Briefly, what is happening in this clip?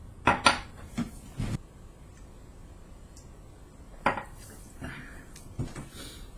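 Tableware clinks.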